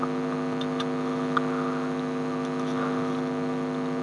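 Steady electrical hum with several evenly spaced tones, picked up on the recording, with a few faint short clicks.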